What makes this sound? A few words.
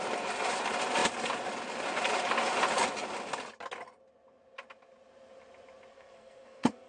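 ice dispenser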